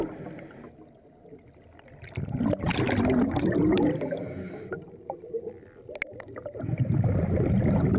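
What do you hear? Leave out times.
Scuba diver's exhaled bubbles rushing out of the regulator underwater.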